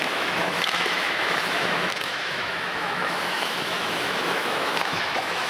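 Steady rink noise of an ice hockey game in play: the hiss and scrape of skates on the ice, with a few faint knocks of sticks or the puck.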